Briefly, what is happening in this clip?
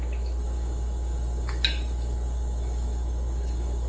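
Steady low electrical hum.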